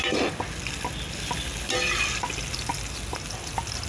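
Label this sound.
frying pan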